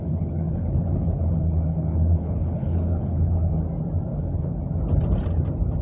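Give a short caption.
In-cabin drone of a 1999 Chevrolet Astro van's 4.3-litre V6 and its tyres while driving, with a few short bumps along the way.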